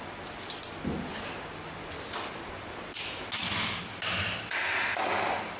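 Long knife cutting into a tuna on a cutting board: a dull thump, then a run of sharp knocks and scrapes of the blade against the fish and board, busiest in the second half.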